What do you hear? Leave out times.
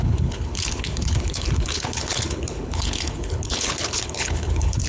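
Cardboard box packaging being handled: irregular crinkling, scraping and small knocks as its flaps are moved.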